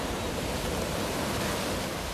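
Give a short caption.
Ocean surf breaking and washing up the sand.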